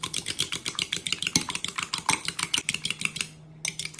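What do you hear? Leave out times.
Metal fork beating eggs in a glass bowl.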